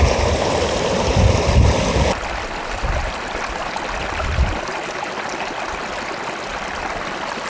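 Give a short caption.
Steady rush of flowing stream water.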